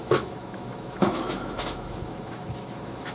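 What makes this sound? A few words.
paracord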